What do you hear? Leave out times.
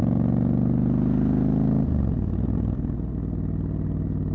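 Triumph Scrambler 1200 XC's 1200 cc parallel-twin engine under way.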